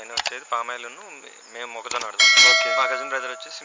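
Men's voices talking, with a loud metallic ringing clang about two and a half seconds in that fades out over about a second.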